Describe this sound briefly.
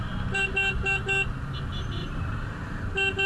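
A vehicle horn honking in stop-and-go traffic, all at one pitch.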